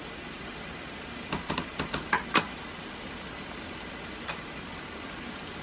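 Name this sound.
cooking pot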